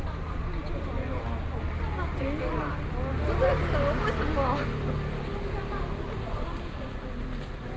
台北市中山區民安里 - Walking across the different streets
Walking across the different streets, Environmental sounds, Motorcycle sound, Traffic Sound, Walking through a variety of different kinds of shops, Binaural recordings, Zoom H4n+ Soundman OKM II
Taipei City, Taiwan, 6 February 2014, ~14:00